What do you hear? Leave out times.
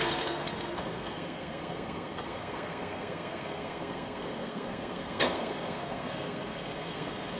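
Steady drone of a square-pipe roll forming line running.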